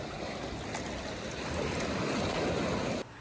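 Ocean surf washing onto a beach, a steady rushing that swells and eases, with wind on the microphone; it cuts off suddenly about three seconds in.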